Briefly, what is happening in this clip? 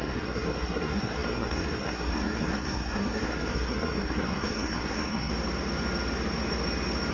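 A barge's engine running steadily while under way: a constant heavy drone with a few unchanging whining tones above it.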